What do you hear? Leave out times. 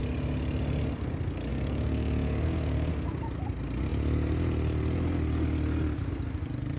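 ATV engines running and revving as the quad bikes wade through a shallow river, with water splashing around the wheels. The engine pitch rises and falls repeatedly.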